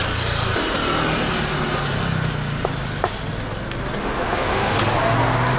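A steady low engine hum, like an idling vehicle or passing traffic, with a few sharp clicks; the loudest click comes about three seconds in.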